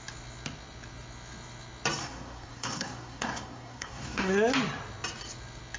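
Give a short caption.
Steel spatulas chopping and scraping ice cream mix on the stainless cold plate of a fried ice cream roll machine.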